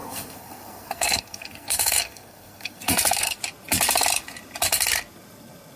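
Small diecast metal model car being rolled to and fro on a cutting mat: five short runs of fast rattling clicks from its wheels and axles.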